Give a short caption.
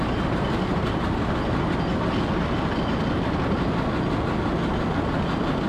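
Rail kart rolling along old jointed track: steel wheels rumbling steadily on the rails.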